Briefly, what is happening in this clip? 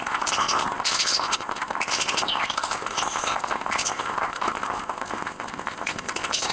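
A flock of budgerigars chattering and chirping while they feed from a seed dish, mixed with fast irregular clicking of beaks on seed and dish.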